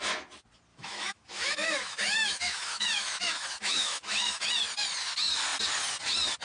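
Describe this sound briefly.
Cordless drill driving screws to fix a metal mesh grille onto a wooden subwoofer cabinet.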